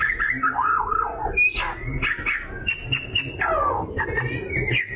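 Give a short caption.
Oriental magpie-robin singing in full voice: a fast, varied string of sweet whistles, rising and falling phrases and sharp clicky notes.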